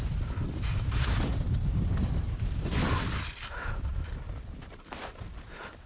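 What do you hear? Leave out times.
Wind buffeting the camera's microphone: a heavy low rumble that swells and eases, with a few brief hissing surges.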